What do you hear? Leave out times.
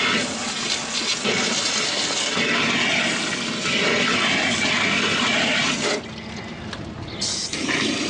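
Garden hose spray nozzle on its jet setting shooting water up into soffit vents and against the siding, a steady hissing rush with splashing, rinsing out loosened grime.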